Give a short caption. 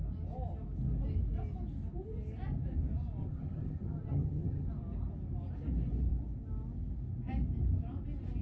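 Steady low rumble inside a Stoos funicular cabin as it climbs the track, with passengers' voices murmuring faintly over it.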